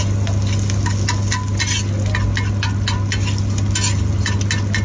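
Metal spatula tapping and scraping on a large flat metal griddle in quick irregular clicks while egg fries on it. A steady low hum runs underneath.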